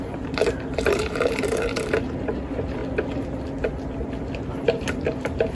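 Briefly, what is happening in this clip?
Hot milky eggnog base trickling from a ladle into a glass bowl of eggs while a silicone whisk stirs in the bowl, faint pouring and soft ticks, as the eggs are tempered. A faint steady hum runs underneath.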